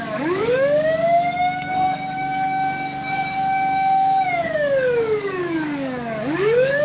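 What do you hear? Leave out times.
Fire truck siren in a slow wail.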